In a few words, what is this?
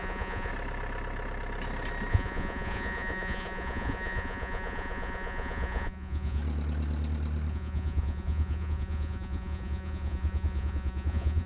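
tractor engine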